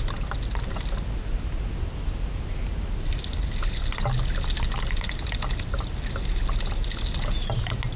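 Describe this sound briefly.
European starlings splashing as they bathe in a bird bath, water sloshing and spraying in repeated bursts of wing-flapping.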